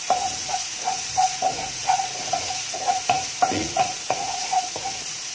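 Chopped garlic, ginger and red chilli paste sizzling in hot coconut oil in a nonstick frying pan, with a wooden spatula scraping and tapping the pan a few times a second as it is stirred. The sound stops abruptly near the end.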